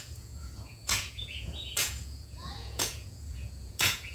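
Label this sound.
hoe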